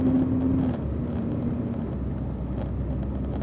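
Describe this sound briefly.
A 2002 MCI D4000 coach heard from on board, its Detroit Diesel Series 60 diesel engine running steadily.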